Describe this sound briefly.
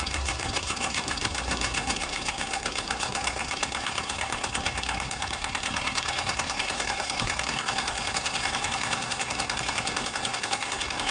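Mamod miniature steam roller's little steam engine getting going after a hand start: a few uneven puffs and clicks.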